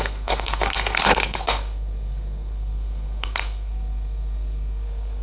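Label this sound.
snack bag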